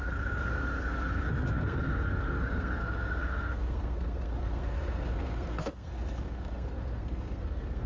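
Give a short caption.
Heavy truck's diesel engine running steadily at idle, its wheel loading a stack of laminated bulletproof glass.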